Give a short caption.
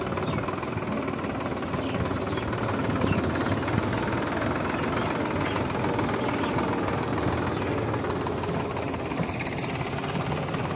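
Sonalika DI 745 III tractor's three-cylinder diesel engine running steadily under load as it works a rear-mounted rotavator through weeds and soil.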